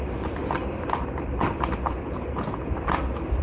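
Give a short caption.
Hand screwdriver driving a screw into a plastic baby walker frame: irregular light clicks and ticks from the tool and the plastic.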